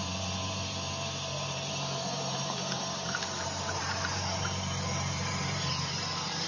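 Five-axis CNC router's spindle running as its bit carves a white foam block turning on the rotary axis: a steady machine hum and whine with an even high hiss.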